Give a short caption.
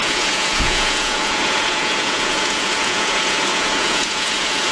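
Chunks of seasoned goat meat with onions sizzling in hot oil in a wok: a dense, steady crackle with a thin steady whine underneath.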